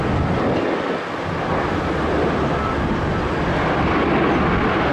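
Jet airliner engines, a loud, steady rushing noise with deep rumble that dips briefly about half a second in.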